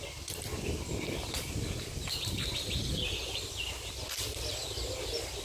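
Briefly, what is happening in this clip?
Birds chirping and calling in scattered short high notes.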